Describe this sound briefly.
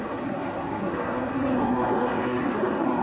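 Cessna Citation Latitude business jet taking off: its twin turbofans at takeoff power give a steady high whine, slowly falling in pitch, over a rushing jet noise that swells as the aircraft lifts off and climbs away.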